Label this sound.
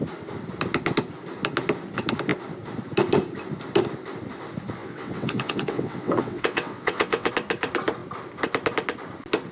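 mallet and chisel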